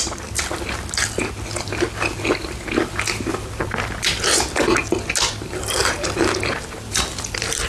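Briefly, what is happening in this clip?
A person biting and chewing tough hard chicken, with irregular crunches, clicks and wet mouth and lip sounds.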